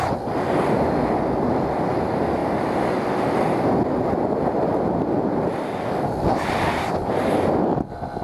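Heavy wind buffeting the camera microphone of a scooter riding along at speed, with the scooter running underneath. The wind eases briefly near the end.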